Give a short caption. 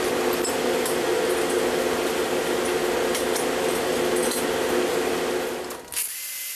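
Electric angle grinder with an abrasive disc grinding rust off a pitted axe head. It starts at a lighter running hum.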